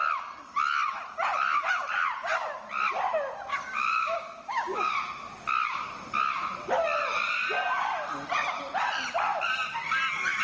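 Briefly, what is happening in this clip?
Several chimpanzees screaming over one another.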